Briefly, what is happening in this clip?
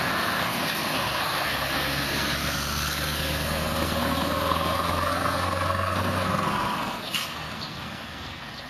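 Scania V8 truck engine pulling a loaded semi-trailer away, its low engine note growing louder as the truck comes past and dropping off as it drives away.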